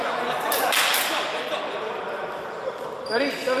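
Voices talking on an indoor handball court, with a few sharp slaps about a second in; near the end a voice calls out the score.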